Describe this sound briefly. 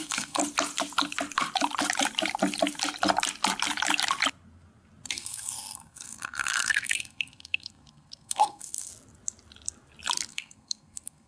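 Silicone whisk beating eggs and sugar in a glass bowl: quick, even strokes with wet sloshing and clicking against the glass.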